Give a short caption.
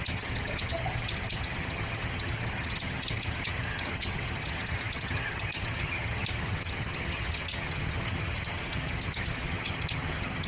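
Steady rain: a hiss sprinkled with many sharp ticks of single drops.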